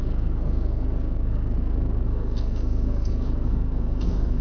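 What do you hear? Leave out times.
Car engine and road rumble heard from inside the cabin.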